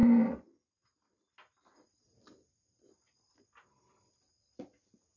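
A dairy cow's moo, held on one steady pitch, ends about half a second in. After it, crickets chirp faintly and steadily, with a few soft knocks and rustles.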